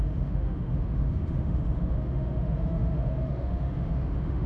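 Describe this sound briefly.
Steady low rumble of tyres and engine heard inside a car cruising at highway speed, with a faint whine that wavers in pitch and comes and goes.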